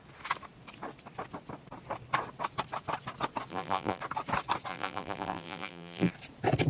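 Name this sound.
lip gloss pouring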